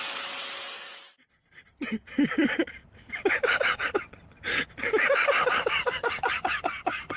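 A steady hiss with a steady hum fades and cuts off about a second in; then, after a short pause, a person laughs hard in quick repeated bursts, several a second, going on to the end.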